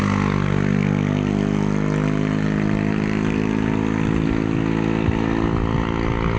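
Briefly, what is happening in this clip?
Motorcycle engine pulling away.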